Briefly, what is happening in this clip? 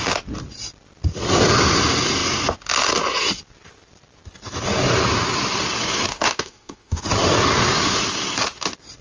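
Kitchen knife slicing down through molded kinetic sand.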